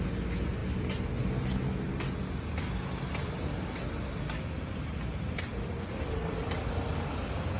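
Street traffic: a steady low rumble of motor-vehicle engines on the road alongside. Faint footsteps on the pavement, about two a second, come through over it.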